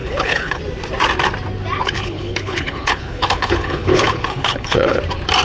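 Busy shop ambience: indistinct voices of other shoppers over a steady low hum, with scattered light clicks and clacks throughout.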